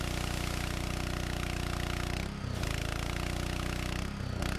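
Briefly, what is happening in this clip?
Honda GX160 single-cylinder four-stroke petrol engine running steadily, driving a belt-driven pressure-washer pump with the lance spraying water.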